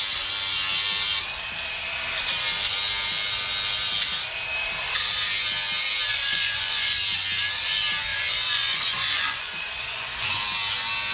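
Angle grinder with an 80-grit flap disc grinding down the freshly cut edge of a steel truck bumper to take off the sharp burr. The grinding dips briefly three times, about one, four and nine seconds in, as the disc comes off the metal, then bites again.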